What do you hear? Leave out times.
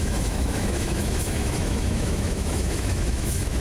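Union Pacific mixed freight train's cars rolling past at close range.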